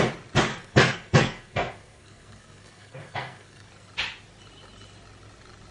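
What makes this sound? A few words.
knocking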